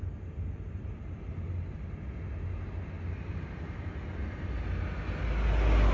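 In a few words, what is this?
kitten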